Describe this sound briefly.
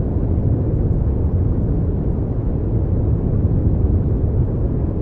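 Steady, low rumbling noise with no pitch or rhythm: the masking track of a subliminal recording, with the affirmations mixed in below hearing.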